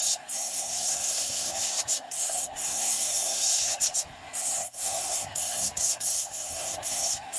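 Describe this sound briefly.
Wood lathe running with a steady hum while a chisel cuts a spinning acacia blank, giving a dense scraping hiss that keeps breaking off briefly as the tool lifts and meets the wood again.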